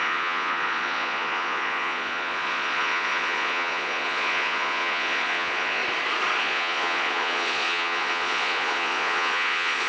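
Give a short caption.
Boeing 737-400's CFM56 turbofan engines running at low taxi thrust as the airliner rolls along the taxiway: a steady, even jet noise that holds at one level throughout.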